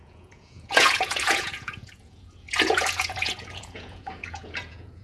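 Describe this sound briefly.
Water splashing in a metal pot as a hand grabs live climbing perch and the fish thrash.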